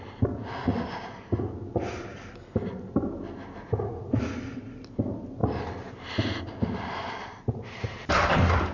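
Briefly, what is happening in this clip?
A person's heavy, rapid panting breaths.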